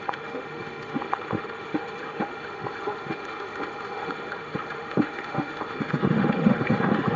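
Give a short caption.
Scuba diver breathing through a regulator underwater.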